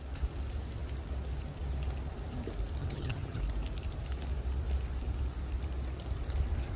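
Steady rain falling on wet leaf litter, with many small scattered drop ticks and a low rumble underneath.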